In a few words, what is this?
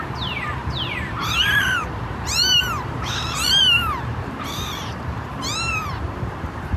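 cat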